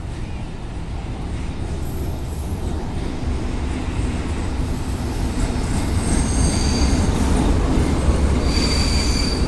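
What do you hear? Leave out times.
CFR class 060-DA1 diesel-electric locomotive's Sulzer engine rumbling as the train comes in and passes close, getting louder.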